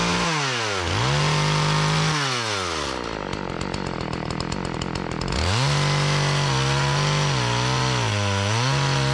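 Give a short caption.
Two-stroke Partner 405 chainsaw idling.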